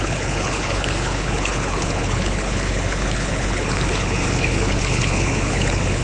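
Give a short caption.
Off-road vehicle creeping over a rocky, wet streambed: steady engine and tyre noise.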